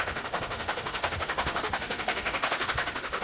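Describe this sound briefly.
Steam locomotive 3801, a NSW 38 class Pacific, exhausting in fast, continuous beats as it works the train unassisted, heard from an open carriage window. Wheels clattering over the rails run underneath.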